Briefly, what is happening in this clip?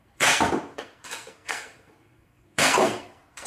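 Nerf Rival Knockout spring blaster, converted to fire half darts, being primed and shot again and again: a string of sharp plastic clacks and snaps.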